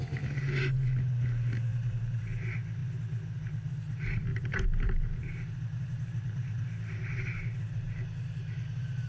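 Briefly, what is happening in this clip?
Snowmobile engine running hard at speed with a loud rush of wind and track noise.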